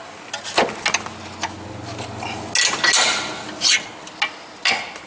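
Wrench and hand tools clinking on the bolts at the bottom of a car's front strut and spindle: scattered metallic clicks, with a cluster of sharper clanks a little past halfway and another near the end.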